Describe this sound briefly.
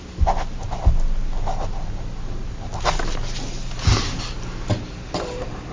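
Paper rustling and a pen writing on paper at a meeting table, with scattered knocks and handling noises picked up by the table microphones, over a steady low electrical hum.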